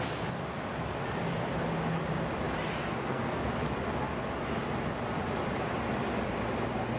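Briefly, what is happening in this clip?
Steady din of diesel bus engines running in a bus interchange, with low engine hum throughout.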